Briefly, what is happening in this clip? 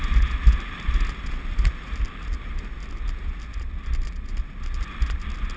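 A dog-towed wheeled rig, likely a bicycle, rolling over a bumpy grass track. The tyres hiss steadily and rattle with irregular jolts, with wind buffeting the microphone.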